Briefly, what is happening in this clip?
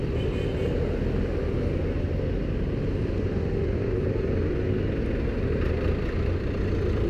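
Street traffic heard from a moving electric scooter: engines of passing cars and motorcycles over a steady low wind rumble on the microphone.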